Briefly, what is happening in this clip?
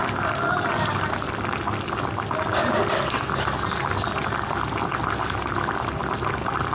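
Rendang simmering in a blackened pan on the stove, its thick coconut-milk sauce bubbling with a steady fine crackle of small pops.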